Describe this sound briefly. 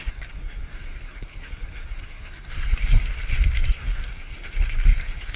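Mountain bike rolling fast over a loose, rocky dirt trail: a steady hiss of tyres on gravel with frequent rattles and knocks from the bike over rocks.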